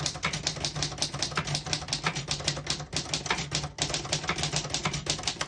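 1934 Corona Four portable typewriter being typed in a quick, even run, about six key strikes a second, with the typebars clacking cleanly and none of the keys sticking.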